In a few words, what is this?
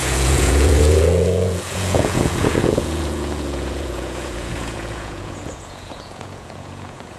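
car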